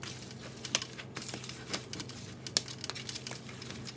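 Ground turkey mixture being kneaded by hand in a plastic bowl, with plastic gloves on: irregular squishing and crinkling with sharp clicks and taps, the loudest about a second in and just under three seconds in.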